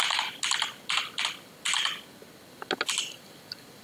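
Computer keyboard being typed: keystrokes come in short runs of a few quick clicks with pauses between, as an IP address is entered.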